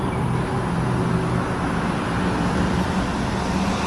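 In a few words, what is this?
traffic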